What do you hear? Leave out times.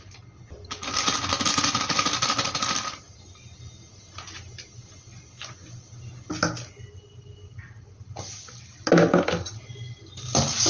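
Scattered clicks and knocks of utensils against a metal kadai.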